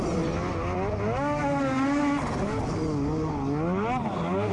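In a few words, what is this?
snowmobile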